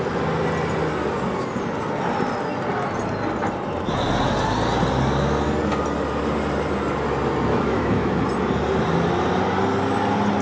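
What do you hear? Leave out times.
Clark Michigan 475B wheel loader's big diesel engine working under load, its pitch rising and falling repeatedly as the loader pushes its bucket into a gravel pile, with a high thin whine held above it.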